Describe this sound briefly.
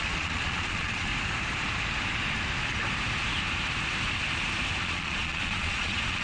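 A small stream bubbling and splashing steadily over rocks, an even rushing sound with no change in level.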